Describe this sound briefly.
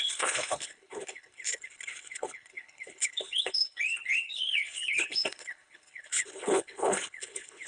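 Chickens clucking in several short runs.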